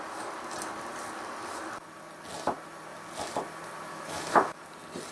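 Chef's knife chopping on a wooden cutting board, mincing garlic and then slicing onion: light taps at first, then a handful of separate sharper knocks, the loudest about four seconds in. A steady hiss underneath cuts off suddenly about one and a half seconds in.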